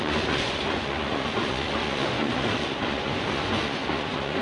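Passenger express train running steadily over a river bridge: the even noise of the coaches' wheels on the rails, heard from aboard the moving train.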